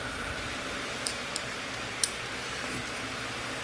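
A small screwdriver turning the tiny end-cap screws of a USB SDR dongle: a few faint, sharp clicks, one a little louder about two seconds in, over quiet room noise.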